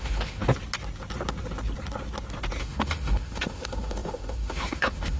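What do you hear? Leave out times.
Hand screwdriver driving small screws through metal cranked hinges into a cupboard door: faint, scattered clicks and scrapes of the tip and of the hinge and door being handled.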